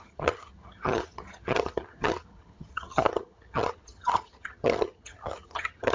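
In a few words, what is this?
ice chewing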